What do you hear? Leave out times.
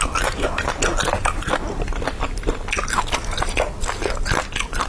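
Close-miked chewing of spicy braised beef bone marrow, a quick, uneven run of wet mouth clicks and smacks.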